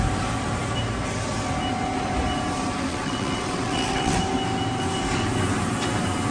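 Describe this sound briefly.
Steady machinery hum and rumble, with faint whining tones that come and go.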